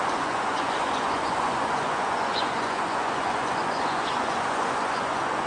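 A few faint, short, high chirps from Eurasian tree sparrows over a steady hiss of background noise.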